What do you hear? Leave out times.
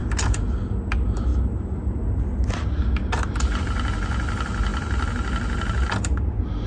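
A test cassette being handled and loaded into an Aiwa AD-F990 cassette deck.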